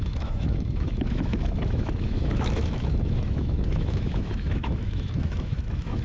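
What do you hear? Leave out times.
Mountain bike running fast down a dirt singletrack: steady wind rush on the microphone with tyre noise and rattling clicks from the bike over rough ground.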